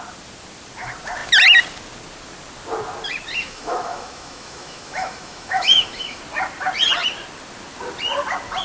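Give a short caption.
Cockatiels calling: many short chirps and screeching calls in irregular bursts.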